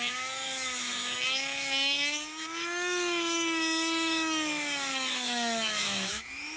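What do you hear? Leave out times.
Dremel rotary tool with a cut-off wheel cutting into a plastic dash trim panel, its high motor whine wavering up and down in pitch.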